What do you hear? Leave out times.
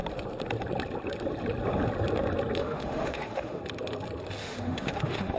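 Underwater sound of a scuba diver's exhaled air bubbling through the regulator, muffled as heard by a camera in its housing.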